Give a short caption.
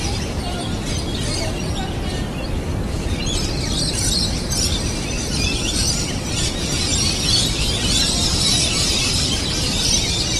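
Many birds chirping and calling, a busy mix of high twittering, over a steady low background rumble.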